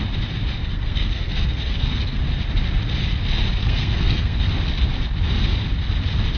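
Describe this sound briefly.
Steady wind rushing over the action camera's microphone, with the low rumble of a car driving along a road underneath.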